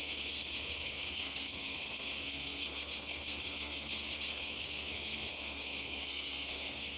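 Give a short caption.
Cicadas in chorus, a dense, steady, high-pitched buzzing that never lets up.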